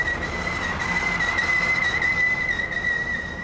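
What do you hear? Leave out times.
A Virginia Railway Express commuter train rolls slowly into the platform. A single high, steady squeal comes from its running gear as it brakes, over the rumble of the cars.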